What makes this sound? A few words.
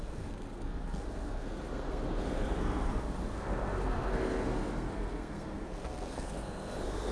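road traffic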